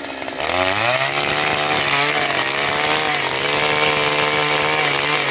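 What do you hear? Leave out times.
Two-stroke petrol earth auger running at high revs while boring into soil. Its pitch sags and recovers under load.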